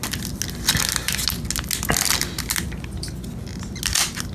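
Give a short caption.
Foil wrapper of an Upper Deck MVP hockey card pack crinkling and crackling in the hand as it is handled for opening.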